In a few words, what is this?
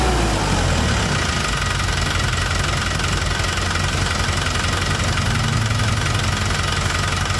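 diesel engine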